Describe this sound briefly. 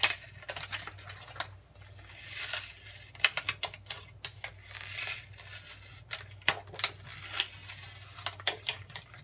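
Adhesive-backed membrane keypad being peeled off an electric range's control board: stretches of tearing and plastic crackling broken up by many sharp clicks and taps.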